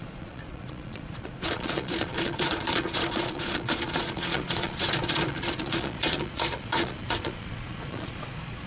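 Quick, irregular clicking and rattling of wire connectors and a small hand tool being handled, starting about one and a half seconds in and stopping a little after halfway.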